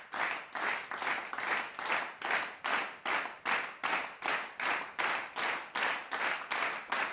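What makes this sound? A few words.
applause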